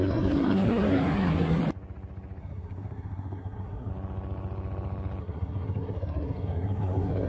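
Helicopter flying by, its rotor blades beating rapidly and evenly. The sound swells and falls in pitch, cuts off abruptly about two seconds in, and comes back quieter, then slowly grows louder again as the helicopter approaches.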